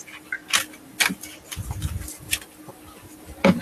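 Scattered small clicks and taps from a plastic acrylic-paint bottle and its cap being handled, with the sharpest click about three and a half seconds in.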